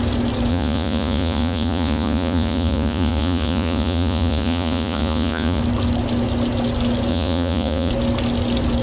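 Thick shiro stew simmering in a pan with a steady fizzy crackle of popping bubbles, while a ladle stirs and scoops through it, with one sharp click about five and a half seconds in. A steady low hum runs underneath, and the crackle cuts off just before the end.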